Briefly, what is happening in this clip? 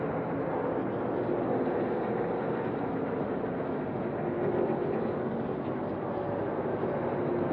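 Engines of NASCAR Craftsman Truck Series race trucks running on track, a continuous drone that swells and eases gently as the trucks go through the corners.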